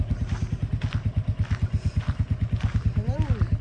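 Motorcycle engine idling with a steady, even chug of about eight beats a second.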